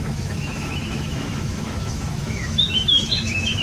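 Small birds chirping: a faint call early on, then a quick run of short, high chirps in the last second or so, over a steady low background rumble.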